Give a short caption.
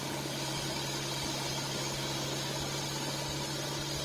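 Motorboat engine running steadily under way, a constant low hum with an even rush of noise over it.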